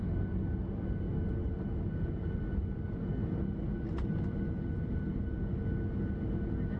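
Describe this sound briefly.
Airliner jet engines running at low taxi power, heard inside the cabin: a steady rumble with a few held humming tones.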